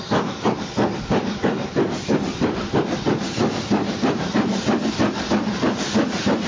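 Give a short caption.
BR Standard Class 4MT 2-6-4 tank locomotive working a train.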